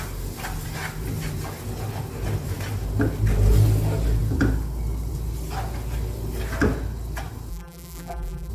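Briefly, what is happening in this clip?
Spatula scraping and tapping against a nonstick pan while stirring thickened milk: irregular scrapes and soft knocks.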